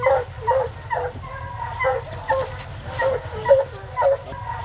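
Hounds in a truck's dog box barking in short calls, about two a second, over the low, steady running of the pickup's engine.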